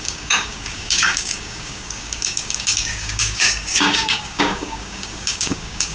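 Black pepper and cumin seeds crackling in hot oil in a small steel pan. Irregular sharp pops and spits, a few a second, as the spices fry for a tempering.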